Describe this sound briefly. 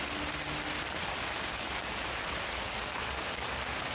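Steady rain falling: an even hiss with scattered sharp ticks of single drops striking close by.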